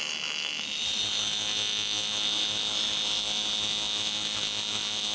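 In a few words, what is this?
TIG welder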